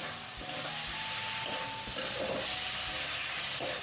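Chopped tomatoes sizzling steadily in hot oil with onions and spices in a metal kadhai. A metal spatula stirs them, with a few short scrapes against the pan.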